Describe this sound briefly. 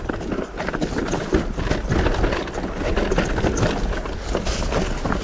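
Mountain bike rolling down a rocky trail: tyres crunching and the bike clattering over stones in quick, irregular knocks, over a steady low rumble.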